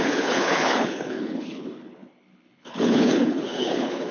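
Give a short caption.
HPI Pro-D RC drift car's electric motor and drivetrain whirring in throttle bursts as it drives and slides on a hard floor.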